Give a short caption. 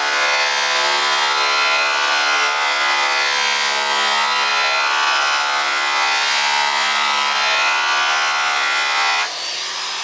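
Corded electric angle polisher with a buffing wheel running steadily against an Airstream trailer's aluminum skin, a constant motor whine with the rub of the wheel on the metal.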